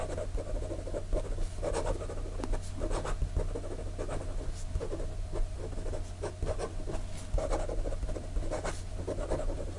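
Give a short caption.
Fountain pen with a 14-karat gold medium nib writing quickly in cursive on lined notebook paper: a run of short, irregular pen strokes, smooth rather than scratchy.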